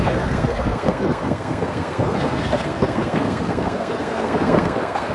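Shallow, rocky river running and splashing, a dense, steady rush of water with irregular gurgles.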